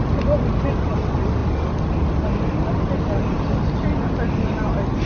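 Steady low wind noise on a camera microphone that has no wind muff.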